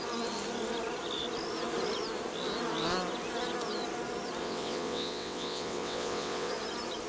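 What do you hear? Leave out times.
Honeybees buzzing steadily as they fly around the hive entrance, faint, with many short high chirps scattered over it.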